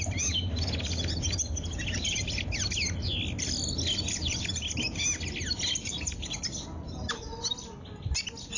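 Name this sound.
brambling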